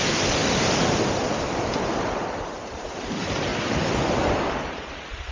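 Surf breaking on a shingle beach, swelling and falling away twice.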